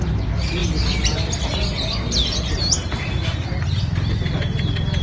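Lovebirds chirping in quick, high twittering notes, with a few loud sweeping whistles about halfway through, over a steady low background rumble.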